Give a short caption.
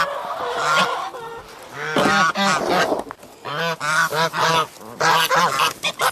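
Domestic geese honking, many calls overlapping in quick succession with a few brief lulls.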